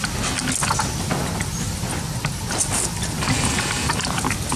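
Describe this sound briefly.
Outdoor ambience: a steady low rumble with many small, irregular clicks and rustles scattered through it.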